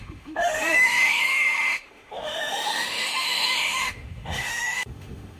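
Pig squealing loudly in four long, shrill squeals with short breaks between them; the last one ends about four and a half seconds in.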